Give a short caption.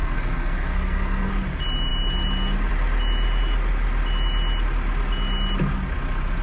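Loader tractor's engine running steadily, its note rising briefly several times, with a reversing alarm giving short high beeps in runs.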